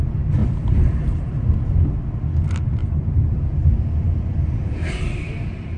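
Car driving at low speed: a steady low rumble of road and engine noise, with a few faint clicks and a brief hiss about five seconds in.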